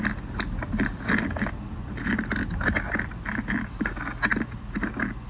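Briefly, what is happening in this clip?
Irregular scraping and scuffing of a caver's clothing and gear against rock while squeezing through a tight crawlway.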